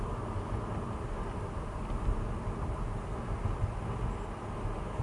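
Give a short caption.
Car driving along a road, heard from inside the cabin: a steady low rumble of tyres and engine.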